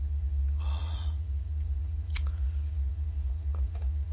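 A man's short breathy sigh about a second in, over a steady low electrical hum, with a few faint clicks later on.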